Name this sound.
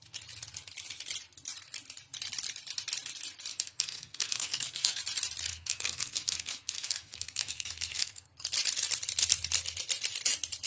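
plastic sachet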